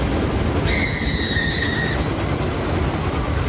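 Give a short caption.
Steady rumble of an amusement-park train rolling along its track, heard from aboard an open-sided passenger car.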